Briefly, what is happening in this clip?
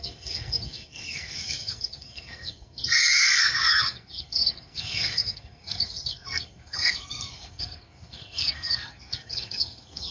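A flock of wild green parrots in a tree screeching and chattering.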